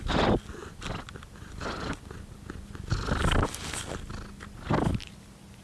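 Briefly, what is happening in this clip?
Domestic cat purring close to the microphone.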